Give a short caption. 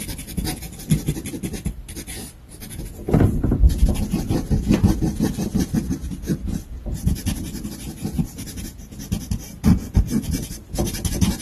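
Pastel pencil scratching faintly across pastel paper.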